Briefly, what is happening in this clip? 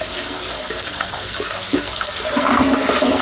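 A toilet flushing.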